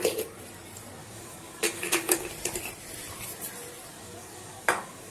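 Hands kneading raw mutton pieces with yogurt and ground spices in a stainless steel bowl: bursts of wet squelching and clicking near the start and again about one and a half seconds in, then a single sharp click about four and a half seconds in.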